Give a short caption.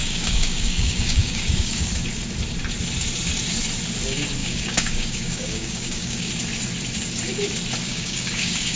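Bacon sizzling steadily in a frying pan while a fork turns the strips, with light scrapes and taps now and then.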